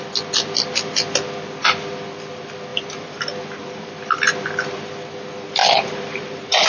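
Raw eggs being cracked by hand into a plastic shaker cup: a series of light clicks and taps of eggshell, with two louder, longer cracks near the end.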